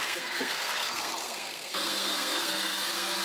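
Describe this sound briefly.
Corded drill with a hole saw cutting a hole through a fiberglass sailboat cockpit wall, running in a few runs with its pitch shifting between them.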